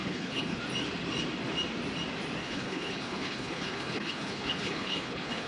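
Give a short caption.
Freight train of flatcars loaded with wind turbine blades rolling steadily past, a continuous rumble and clatter of wheels on rails.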